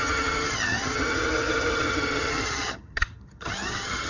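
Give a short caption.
Cordless drill running steadily as it bores a hole into a high-density polyethylene standoff.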